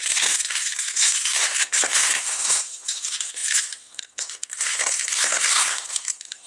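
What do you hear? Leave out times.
Plastic mailer bag and foam packing wrap crinkling and rustling as a parcel is cut open and its contents pulled out, loud and uneven with a few short pauses.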